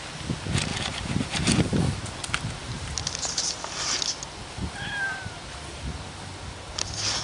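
A cat gives one short, faint meow about four and a half seconds in, amid light rustling and a few dull thuds.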